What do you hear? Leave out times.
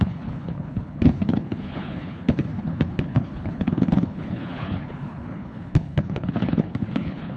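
Aerial fireworks display.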